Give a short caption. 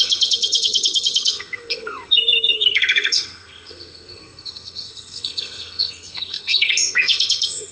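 Common nightingale singing.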